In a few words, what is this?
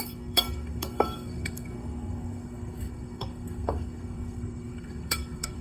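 cutlery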